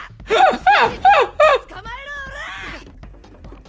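A high-pitched voice giving four short, loud cries, each falling in pitch, over the first two seconds, then a quieter voice.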